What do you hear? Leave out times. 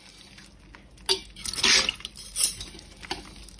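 Scattered clicks and rattles as soaked urad dal is tipped into the drum of a tabletop wet grinder.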